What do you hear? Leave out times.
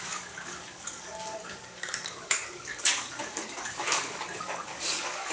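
A cat crunching dry kibble from a dish on a raised feeder.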